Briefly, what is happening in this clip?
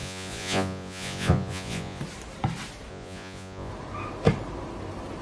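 A utensil mashing and stirring egg and sweet potato salad in a white ceramic bowl, with soft squelches and irregular knocks against the bowl.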